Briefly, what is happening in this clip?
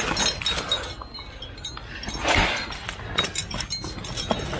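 Carabiners and cams on a trad climbing rack clinking and jangling irregularly at the harness as the climber moves up a granite crack.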